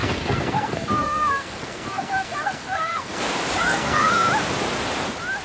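Rushing floodwater and heavy rain, a steady roar that swells louder past the middle, with a girl shouting desperately for help over it.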